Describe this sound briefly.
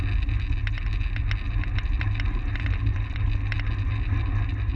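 Steady, heavy wind noise buffeting the microphone of a camera mounted on a track bike ridden at race speed, with a dense crackle of small ticks.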